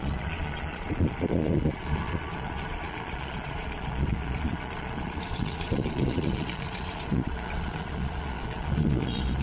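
Kubota DC-93 combine harvester's diesel engine running steadily, with gusts of wind buffeting the microphone.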